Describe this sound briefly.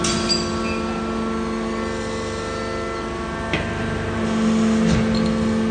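Hydraulic scrap-metal shear running under test.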